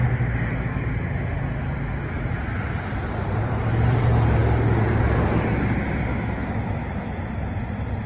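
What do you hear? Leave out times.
Road traffic: cars passing on a nearby street in a steady rumble.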